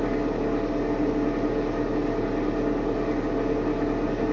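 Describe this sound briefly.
Steady hum of an electric motor running throughout, holding a few steady tones.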